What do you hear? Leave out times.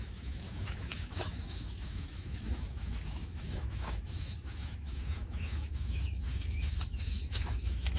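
Aerosol spray-paint can hissing in many short bursts as engine paint is sprayed onto a big-block engine, over a steady low rumble.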